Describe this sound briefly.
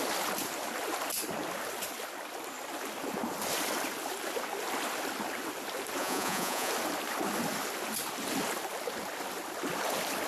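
Rushing water of a swollen, fast-flowing muddy creek, steady throughout.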